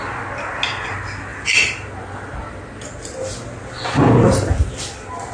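Knife and fork cutting through a pan-fried cornmeal sandwich on a ceramic plate, with a light clink of cutlery on the plate about one and a half seconds in and a louder dull thump a little past halfway.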